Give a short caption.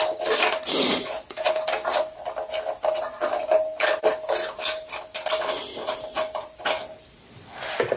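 Small metal clicks and taps of hand tools and parts against a small-engine carburetor as it is fitted back onto the engine.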